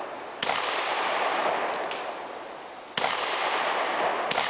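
Three gunshots from a Glock pistol, a second or more apart. Each shot is followed by a long echo that lingers until the next.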